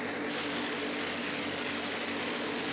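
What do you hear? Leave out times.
A pack of racing go-kart engines running together at speed, a steady engine drone.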